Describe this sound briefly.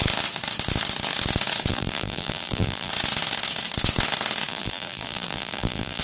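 Electric arc welding: the arc crackles and sizzles steadily as a bead is laid where a threaded steel rod meets a steel bar.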